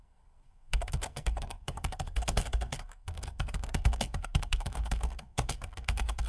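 Hands pressing and squishing glittery slime flat on a mat, starting about half a second in: a dense run of small crackling clicks and pops over soft low thuds.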